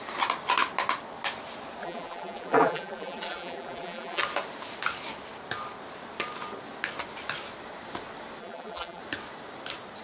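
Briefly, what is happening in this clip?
A plastic bowl scraper cutting and scraping flour and beaten egg together in a glass bowl.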